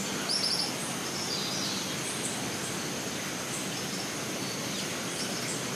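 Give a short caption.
Rainforest ambience: a steady high insect drone under short bird chirps scattered throughout.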